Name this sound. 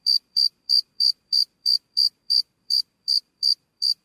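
insect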